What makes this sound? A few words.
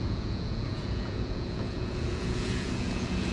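vehicle engine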